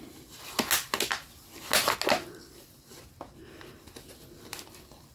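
Thin disposable plastic cup crinkling and crackling in the hands as a moss-wrapped violet is pushed down into it. There is a cluster of sharp crackles about half a second in and another about one and a half seconds in, then faint rustling.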